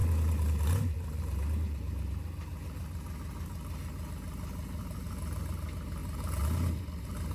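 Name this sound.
vehicle engine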